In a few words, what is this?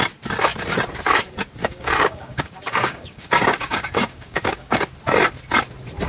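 hand tool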